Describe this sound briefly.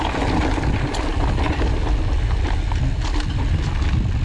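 Wind rumbling on the microphone of a mountain bike moving down a dirt singletrack, over the hum of the tyres on the trail, with scattered clicks and rattles from the bike.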